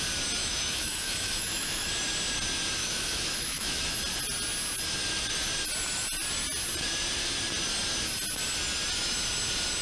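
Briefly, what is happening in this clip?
Small FPV quadcopter's motors whining thinly and wavering in pitch with the throttle, under a steady hiss of analog radio static.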